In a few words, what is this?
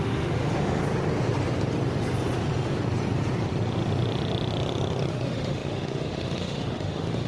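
motorbike traffic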